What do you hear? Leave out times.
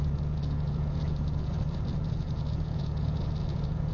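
Car driving steadily, heard from inside the cabin: a constant low engine hum with tyre and road rumble from a snowy road.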